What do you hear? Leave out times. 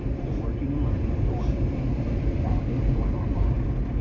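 Steady road and engine rumble heard from inside a moving car's cabin.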